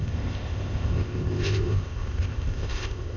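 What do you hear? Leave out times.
Four-wheel-drive vehicle's engine revving up and down in repeated surges as its wheels spin in deep snow: the vehicle is stuck and cannot climb out.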